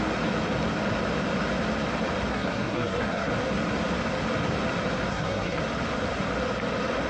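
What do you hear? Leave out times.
Car driving along a road: steady engine and tyre noise, the engine note drifting slightly up and down.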